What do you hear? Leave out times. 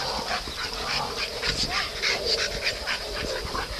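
Several dogs playing together, making dog noises over a dense patter of short clicks and ticks.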